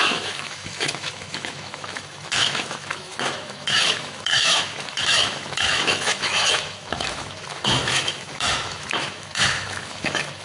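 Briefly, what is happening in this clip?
A metal spatula stirring and scraping jengkol and chili paste around a pan, over the steady sizzle of the simmering sambal.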